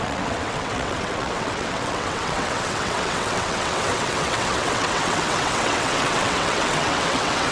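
Stream water rushing steadily over rocks, a constant roar of flowing water that grows slightly louder over the stretch.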